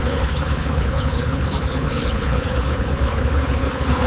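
Honeybees from an opened hive buzzing steadily, a dense colony hum.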